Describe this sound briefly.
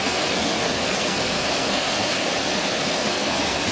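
Water pouring over a low stone weir: the steady, even rush of a small waterfall, with no breaks or changes.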